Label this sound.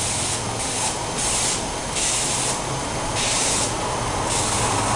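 airbrush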